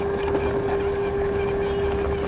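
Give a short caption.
Electric motor and gears of a radio-controlled 4x4 scale crawler whining at one steady pitch as it drives over rough dirt, with a low rumble and a few small knocks.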